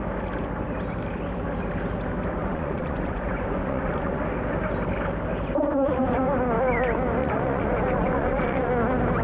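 Mud-nesting wasp's wings buzzing. A faint steady hum gives way about five and a half seconds in to a louder buzz whose pitch wavers up and down, as of the wasp in flight.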